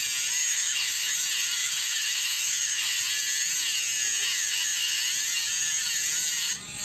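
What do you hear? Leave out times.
Small handheld electric rotary tool grinding down a post on a diecast toy car's base to make it shorter. It gives a high motor whine whose pitch wavers as the bit works.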